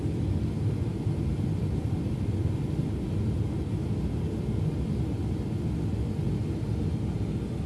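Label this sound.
airplane cabin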